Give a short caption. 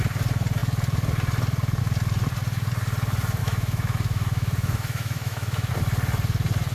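Tuk tuk's motorcycle engine running steadily as it rides along, a low even drone with no revving.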